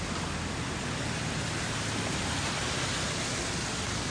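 Steady rushing noise of ocean surf and wind.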